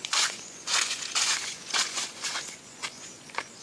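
Footsteps crunching on dry fallen leaves and dirt, about two steps a second, growing lighter near the end.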